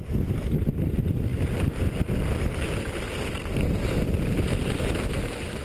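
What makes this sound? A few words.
wind noise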